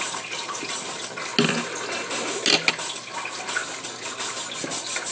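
Paper being folded and pressed against a wooden tabletop, a soft rustle over steady hiss, with two sharp taps about a second apart near the middle, the second the louder.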